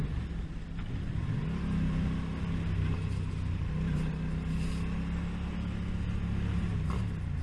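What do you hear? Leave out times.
Yamaha motorcycle engine running while riding through town.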